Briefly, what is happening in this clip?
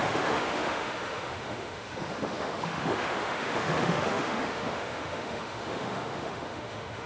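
Ocean surf: waves breaking and washing in.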